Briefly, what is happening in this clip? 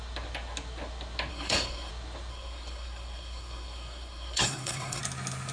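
Light metal clicks and knocks from hands working a mini lathe: tightening the chuck, setting the tool post and turning the carriage handwheel.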